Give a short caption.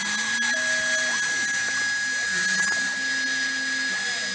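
CNC router milling fibreboard: the spindle runs with a steady high whine while the stepper motors hum underneath, gliding up and down in pitch as the gantry moves.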